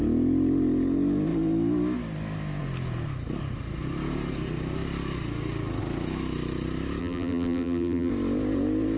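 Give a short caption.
Dirt bike engine heard from on board, running under load and revving up and back down again and again as the throttle is worked and gears change, with a few short drops in revs.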